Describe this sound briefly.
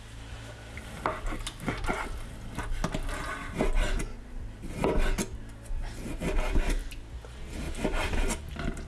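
Chef's knife slicing through a raw salmon fillet on a wooden cutting board: irregular rasping slicing strokes and sharp taps of the blade against the board, over a steady low hum.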